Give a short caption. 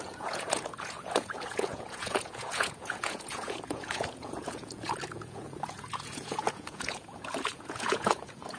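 Water sloshing and splashing in a basin as a hand scrubs a plastic toy crocodile in muddy, soapy water, in quick irregular swishes.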